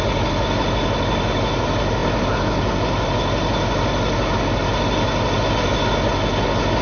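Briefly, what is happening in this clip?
Diesel locomotive of a loaded oil tank-car freight train idling while standing, a steady low engine rumble with a faint steady high tone over it.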